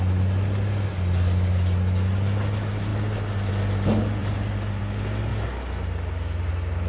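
Scania truck's diesel engine labouring under heavy load as it pulls a loaded lowbed trailer through a tight uphill bend. The deep, steady note dips briefly twice early on, a single sharp knock sounds midway, and the engine note drops to a lower, rougher running about five and a half seconds in.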